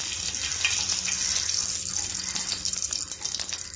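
A lump of ghee sizzling as it melts in a hot frying pan: a steady hiss with fine crackling.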